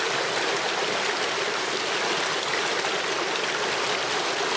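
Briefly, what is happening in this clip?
Small shallow stream rushing over rocks and riffles, a steady, even rush of running water.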